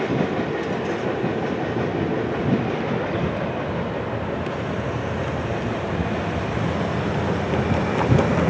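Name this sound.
freight train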